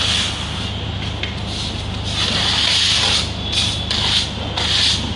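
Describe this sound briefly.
Hand trowels and floats scraping and spreading screed over a cement-rendered wall, in repeated irregular strokes with an occasional knock of the tool, over a steady low hum.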